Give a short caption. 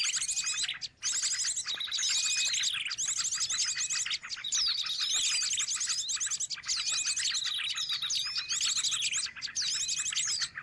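Mixed bird-lure recording of many small songbirds chirping and trilling over one another without a break, with quick rising and falling notes and fast trills.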